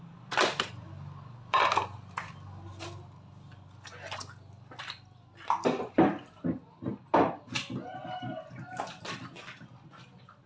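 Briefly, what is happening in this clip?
Kitchen clatter: irregular sharp clinks and knocks of metal pots, basins and utensils.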